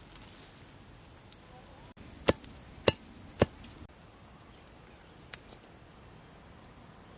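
Three sharp knocks about half a second apart: a forked wooden stake being pounded into the soil. Under them runs the steady high drone of insects.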